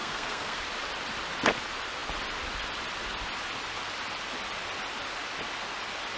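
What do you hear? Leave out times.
Steady rushing of a shallow, fast-flowing stream over stones.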